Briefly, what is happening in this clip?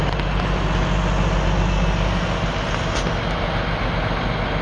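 Diesel engine of a crane truck running steadily.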